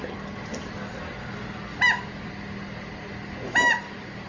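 English bulldog giving two short, high, squeaky whines, the second longer and louder, as he begs for a new toy.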